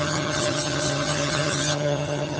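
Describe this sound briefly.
Electric lapidary grinding and polishing machine running with a steady motor hum, while a jasper stone on a dop stick is pressed against the spinning wheel.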